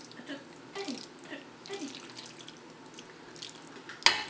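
A utensil scooping saucy lasagna noodles out of a skillet into a ceramic bowl. There are a few short, wet squelches about every half second, then one sharp clink near the end.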